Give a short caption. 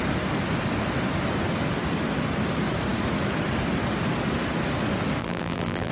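Mekong River white water pouring over a rock ledge and through rapids: a steady, unbroken rush of falling water.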